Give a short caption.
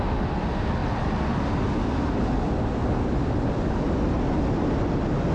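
Car driving along an asphalt road: steady engine and tyre noise with no sudden events.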